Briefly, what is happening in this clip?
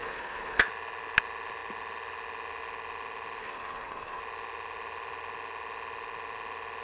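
Steady whir of a small electric motor holding a few even tones, with about six sharp clicks scattered through it.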